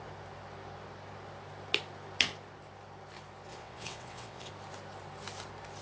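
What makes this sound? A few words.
paper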